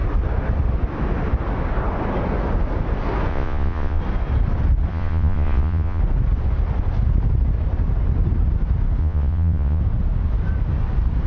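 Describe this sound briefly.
Airbus A330-300 jet engines at takeoff power as the airliner takes off and climbs away: a loud, steady roar and rumble.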